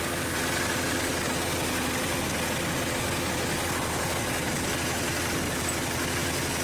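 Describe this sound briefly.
Small fishing boat's engine running steadily, an even, unchanging hum.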